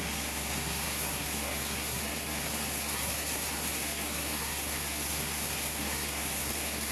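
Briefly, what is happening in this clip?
Large sawmill band saw running steadily, a constant loud machine drone with a deep low hum.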